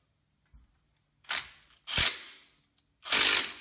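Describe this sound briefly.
Power tool on a socket extension driving the brake caliper guide-pin bolts home in three short bursts.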